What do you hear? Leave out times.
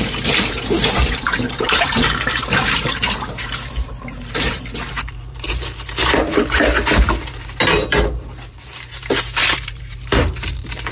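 Vegetables being washed at a stainless steel kitchen sink. First comes irregular splashing and sloshing of water with sharp knocks as a cabbage is handled in a glass bowl and its leaves are torn off.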